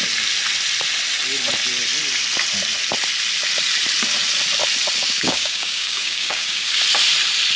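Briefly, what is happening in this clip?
Fish frying in hot oil in a pan: a steady sizzle with frequent short, sharp crackles and pops throughout.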